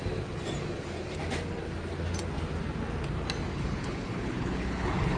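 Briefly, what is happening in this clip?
Steady rumble of street traffic with faint background voices, and a few brief sharp clicks.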